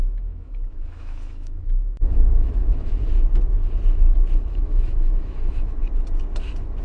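Ford Transit van driving slowly, heard from inside the cab: a steady low engine and road rumble that turns louder and rougher about one and a half seconds in.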